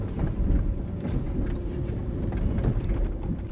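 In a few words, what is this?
truck engine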